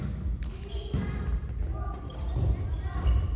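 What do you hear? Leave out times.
Badminton rally on a wooden gym floor.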